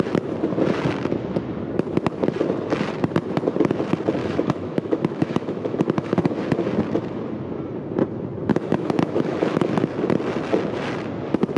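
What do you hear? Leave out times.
Aerial fireworks bursting in rapid succession: a dense, continuous run of bangs and crackles.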